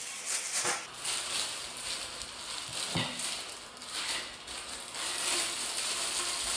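Clear plastic wrapping crinkling and rustling as it is pulled off a scooter deck, with one sharp knock about three seconds in.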